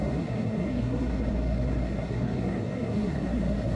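Steady low hum of a lecture room's ventilation, with a faint constant tone running through it and no other events.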